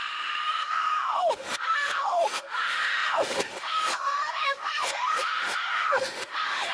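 A boy screaming in a rage, with long high shrieks whose pitch swoops up and down and some shouted words. Sharp knocks, typical of a keyboard being hammered, break in throughout.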